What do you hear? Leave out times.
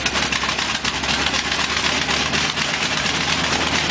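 B-25 Mitchell's Wright R-2600 twin-row radial engine just after start.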